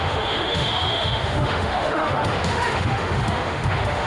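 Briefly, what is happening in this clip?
Busy volleyball-hall ambience: a steady babble of many voices from players and spectators across several courts, with volleyballs being hit and bouncing, and a few short high squeaks of sneakers on the court.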